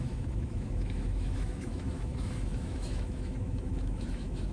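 Steady low rumble inside a parked car's cabin with the engine idling, and a few faint clicks.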